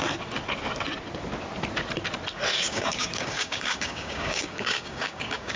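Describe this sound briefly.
Close-miked eating sounds: wet chewing, lip smacks and mouth clicks as mouthfuls of kimchi stew and noodles are eaten.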